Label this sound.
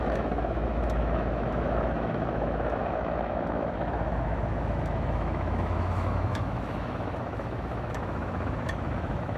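helicopter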